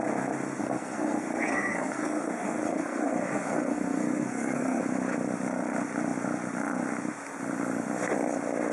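Kitten purring steadily while being stroked, with a brief break about three-quarters of the way through.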